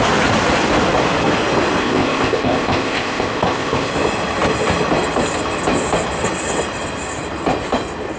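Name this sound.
steam train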